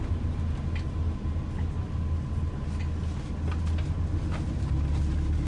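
Cabin noise of a moving ADL Enviro 400H hybrid double-decker bus: a steady low rumble from the drivetrain and tyres on the road, with a faint steady whine and a few light clicks or rattles.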